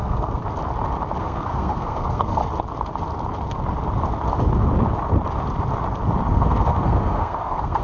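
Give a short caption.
Fat-bike tandem riding over a rough gravel track: a steady rumble and rattle of the wide tyres and bike over the stones, mixed with wind buffeting the microphone.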